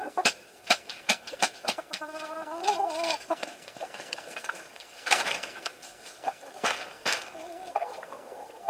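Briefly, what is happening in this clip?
A flock of chickens feeding on vegetable scraps.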